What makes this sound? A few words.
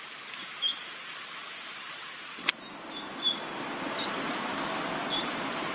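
animal chirps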